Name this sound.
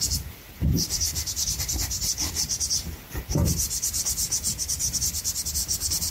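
rubbing pad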